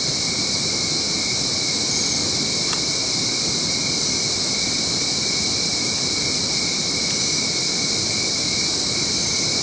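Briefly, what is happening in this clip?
Steady high-pitched insect chorus, unbroken throughout.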